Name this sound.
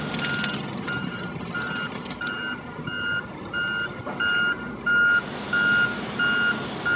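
backup alarm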